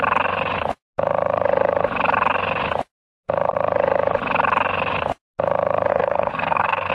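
Cheetah vocalisation: the same clip of about two seconds played four times in a row, each cut off sharply with a brief silence before the next.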